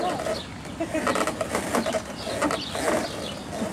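Indistinct background voices mixed with short chirps and a few brief knocks.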